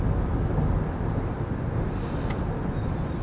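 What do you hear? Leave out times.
Steady tyre and wind noise inside the cabin of a Kia EV6 electric car cruising at highway speed: an even low rumble from the tyres on the pavement, with no engine note.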